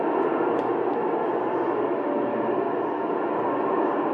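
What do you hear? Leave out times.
CB radio receiving long-distance skip on channel 28: garbled, overlapping voices of distant stations over band noise.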